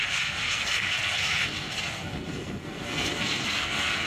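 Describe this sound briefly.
Distant business-jet engine noise under gusting wind on the microphone.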